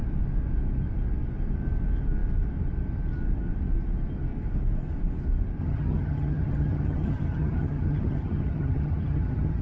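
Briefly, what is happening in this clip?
Airbus A350-900 cabin noise on the ground: a steady low rumble with a faint steady whine.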